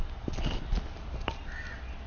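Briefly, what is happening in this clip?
Guinea pigs chewing greens close to a clip-on microphone.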